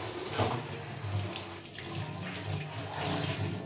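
Tap water running into a stainless steel kitchen sink and splashing, as soap is rinsed off the basin.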